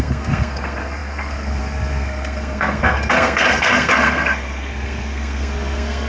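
Diesel engine of a Komatsu PC200 hydraulic excavator running steadily. About two and a half seconds in, a second and a half of clattering as a bucketful of earth and stones drops into the steel bed of a dump truck.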